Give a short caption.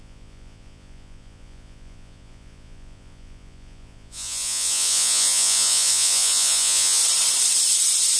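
CNC router spindle running while a 1/32-inch two-flute end mill cuts acrylic.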